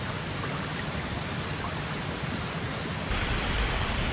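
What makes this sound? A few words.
stream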